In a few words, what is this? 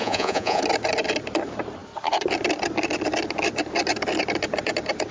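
wood scraping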